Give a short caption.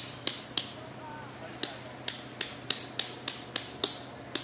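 Metal tent pegs being hammered into the ground.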